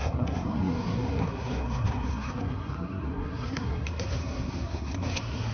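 Small needle file rasping back and forth across the bit of a barrel key in steady sawing strokes, rounding off its edge.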